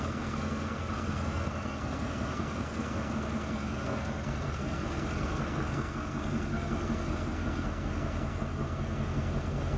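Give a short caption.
Dually pickup truck's engine running steadily at idle as the truck creeps forward, its hood and front end stripped off so the engine sits exposed. There is no revving.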